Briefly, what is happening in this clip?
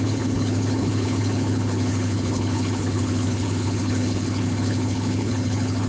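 Ford 351 Windsor V8 breathing through open shorty headers with no exhaust pipes, started cold for the first time.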